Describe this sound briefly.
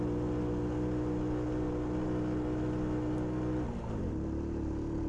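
Motorcycle engine running under way, heard from a camera mounted on the bike.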